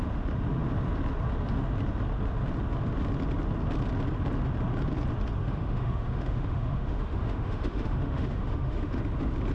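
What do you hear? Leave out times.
Steady, loud rush of wind over the microphone of a camera riding on a road bicycle descending at speed, mixed with tyre noise on the road. A faint steady whine sits underneath.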